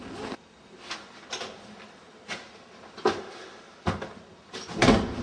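Knocks and clicks from an apartment's front door and its lock as someone comes in, the loudest, the door shutting, a little past four and a half seconds in.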